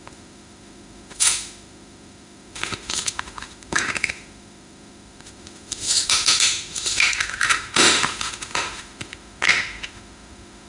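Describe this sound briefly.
Hard plastic novelty slime containers being handled and opened: sharp clicks and snaps, and several stretches of crackling and rustling, separated by short silences.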